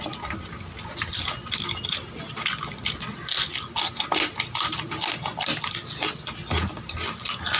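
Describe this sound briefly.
Close-up eating sounds: fingers mixing soft rice and dal on a steel plate, wet chewing and many small mouth clicks.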